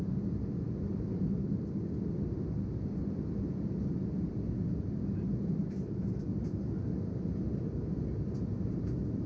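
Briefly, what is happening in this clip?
Steady cabin roar inside an Embraer E190 airliner in flight, the engine and airflow noise of its CF34 turbofans heard from a seat beside the wing, strongest in the low range and unchanging.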